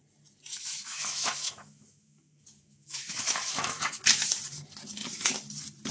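Paper pages of an instruction booklet being turned and handled: a short rustle about half a second in, then a longer stretch of rustling and flicking pages through the second half.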